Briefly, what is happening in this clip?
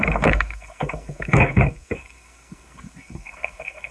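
A small plastic mail package being handled and opened, crinkling and rustling.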